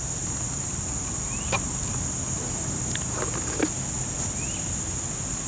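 Steady high-pitched insect chorus, like crickets, drones on without a break. Two faint clicks come about two seconds apart, and two short rising chirps are heard.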